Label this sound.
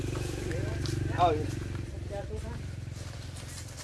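voices, engine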